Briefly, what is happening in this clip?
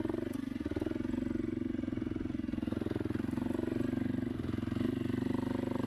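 Dirt bike engine running steadily as the bike is ridden at a slow trail pace, its pitch wavering a little with the throttle.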